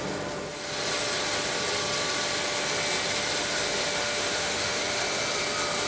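Hammer N4400 bandsaw running and cutting through a thick walnut board: a steady hiss of the blade in the wood with a faint steady whine, settling in about half a second in.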